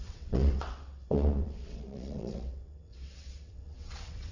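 Two clunks about three-quarters of a second apart: a plastic kayak hull knocking against a small folding metal kayak trolley as the kayak is pressed down and tipped on the cart. The second clunk rings on briefly.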